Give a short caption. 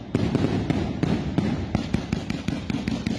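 Fireworks and firecrackers going off in a dense, rapid string of cracks and bangs, breaking off briefly a few times before starting again.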